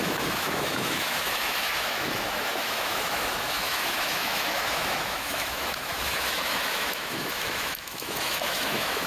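Small waves breaking and washing up a shell-and-gravel beach, the wash swelling and fading twice, with wind buffeting the microphone.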